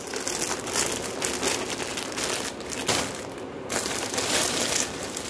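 Clear plastic garment bag crinkling and rustling as it is handled, with a short lull about three and a half seconds in.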